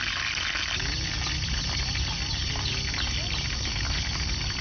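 Running or pouring water that stops abruptly about half a second in, leaving a low, steady outdoor background.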